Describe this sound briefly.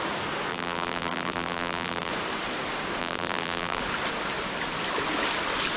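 Steady rush of river water over rocky rapids.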